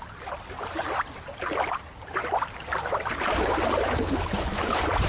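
Shallow water lapping and splashing at a rocky shoreline, in small irregular splashes.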